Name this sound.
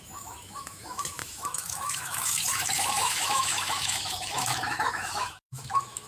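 pouring water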